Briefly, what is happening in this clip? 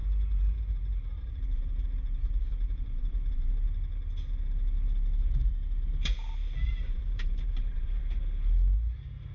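2003 Pierce Dash fire truck's diesel engine and road noise heard from a camera mounted outside the cab while driving: a heavy, steady low rumble.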